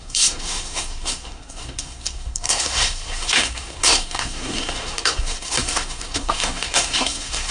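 Clear plastic shrink wrap being torn off a hockey card box and crumpled, crackling densely from about two seconds in, with handling clicks before and a solid knock near the end.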